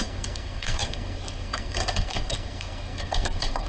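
Typing on a computer keyboard: irregular keystroke clicks in short bursts with brief pauses between them.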